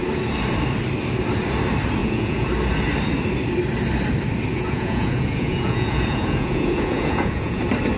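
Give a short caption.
Double-stack intermodal freight cars rolling past close by, their steel wheels running steadily over the rails.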